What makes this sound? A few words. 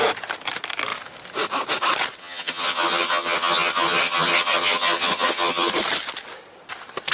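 hand saw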